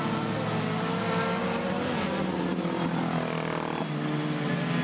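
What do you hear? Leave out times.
Several autocross race cars' engines running hard around a dirt track, overlapping, their pitch climbing and dropping repeatedly as they accelerate, shift gear and lift off.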